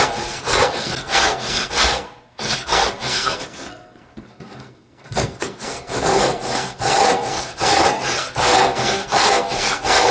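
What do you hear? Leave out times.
Brass-backed hand saw rip-sawing the cheek of a tenon in a vise.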